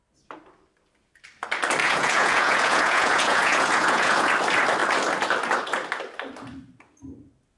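Audience applauding. It starts about one and a half seconds in, holds steady for several seconds, then fades out.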